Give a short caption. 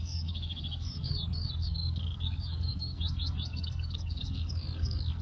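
Wild birds singing, a steady stream of quick high chirps and trills, over a continuous low rumble.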